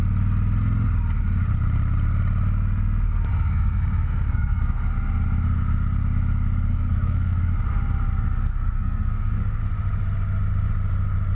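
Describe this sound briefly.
Motorcycle engine running at low road speed, heard from a camera mounted on the bike, with wind rumble on the microphone.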